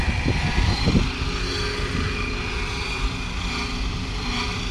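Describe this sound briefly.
Radio-controlled scale MD520 helicopter in flight, its Aerosound module playing a simulated turbine whine over the rotor noise. The pitch rises and falls as it passes back and forth.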